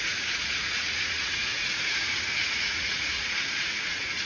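Geared hand winder whirring steadily as it winds the rubber-band motor of a model plane, fading out and stopping near the end.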